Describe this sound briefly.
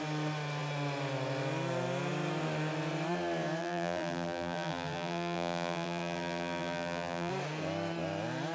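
Two gas chainsaws, one of them a Shindaiwa 600SX, running together while cutting through large log rounds, their engine pitch wavering up and down as the chains bite and load.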